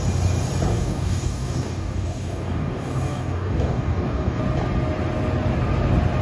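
Commuter train sounds: a steady low rumble, joined about three and a half seconds in by a faint high whine.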